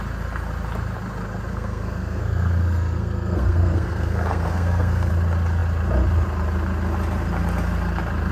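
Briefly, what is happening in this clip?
A car engine running as vehicles are manoeuvred across a gravel yard.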